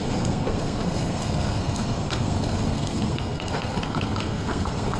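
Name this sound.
spoon stirring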